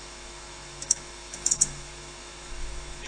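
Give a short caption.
Computer mouse clicking, faint and scattered, some clicks coming in quick pairs, over a low steady electrical hum.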